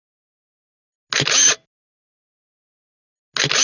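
Camera shutter sound, a quick double click with a short whir, heard twice about two seconds apart with dead silence between.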